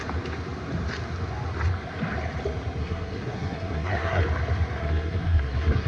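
Shallow stream water splashing and sloshing as someone wades through it with a seine net, with irregular small splashes and knocks. A low rumble sits on the microphone, from a camera held in the mouth.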